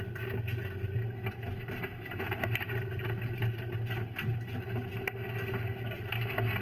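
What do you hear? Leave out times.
Fishing boat's engine running steadily, with a continual irregular clatter of snow crab shells knocking together as they are sorted by hand.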